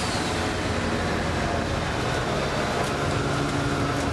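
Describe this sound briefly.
Mazda RX-7 time attack car's engine under hard acceleration, heard from inside the cockpit.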